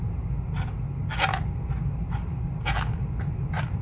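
Black plastic gold pan being swirled and shaken with water and paydirt in it: three brief swishes and scrapes of water and fine material moving across the pan, over a low steady hum.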